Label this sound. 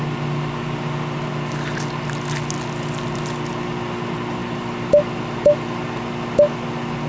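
microwave oven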